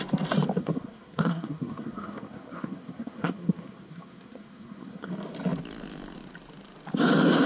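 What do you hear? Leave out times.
Underwater breathing on scuba.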